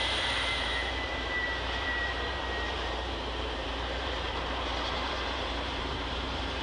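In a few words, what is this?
freight train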